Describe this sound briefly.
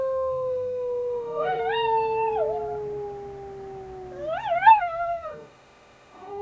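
Miniature pinscher howling.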